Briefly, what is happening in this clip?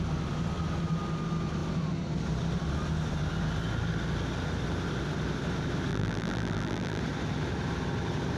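Express passenger train pulling out of a station and gathering speed, heard from an open coach door.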